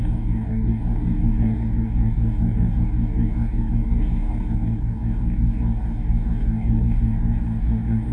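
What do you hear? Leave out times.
Rigid inflatable boat's engine running steadily under way: a constant low drone, with water rushing along the hull.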